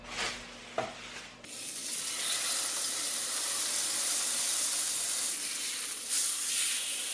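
Steak searing in a hot cast-iron skillet: a loud, steady sizzle that starts abruptly about one and a half seconds in.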